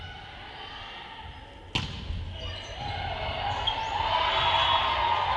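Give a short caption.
A volleyball bounced a few times on a hardwood gym floor.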